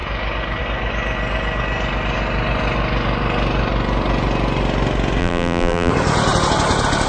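Vintage Ski-Doo Olympique snowmobile's single-cylinder two-stroke engine running as the sled drives up and passes close by, growing steadily louder. The sound cuts off abruptly near the end.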